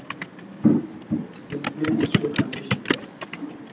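Computer keyboard being typed on: quick, irregular keystroke clicks.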